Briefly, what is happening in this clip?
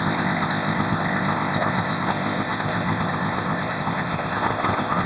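Jinma SL3105T three-cylinder diesel engine of a homemade articulated loader tractor, running steadily as the machine drives.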